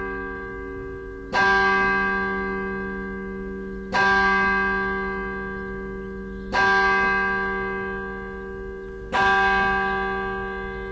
bourscheid, church, bells
At the church. The 10 o clock bells.
Bourscheid, Kirche, Glocken
Bei der Kirche. Die 10:00 Uhr-Glocken.
Bourscheid, église, cloches
À l’église. Le carillon de 10h00.
Project - Klangraum Our - topographic field recordings, sound objects and social ambiences
3 August 2011, 15:32